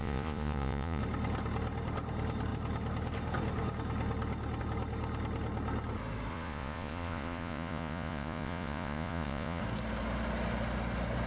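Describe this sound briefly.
Zetor 7245 tractor's four-cylinder diesel engine running steadily while powering a timber-trailer crane loading logs. Its note shifts abruptly in pitch and level a few times.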